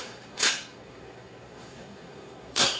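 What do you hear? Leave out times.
Nerf blasters firing and foam darts clacking off hard surfaces.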